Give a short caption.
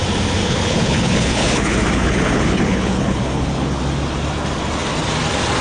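A coach bus drives through floodwater covering the road.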